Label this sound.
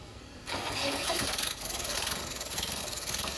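tractor engine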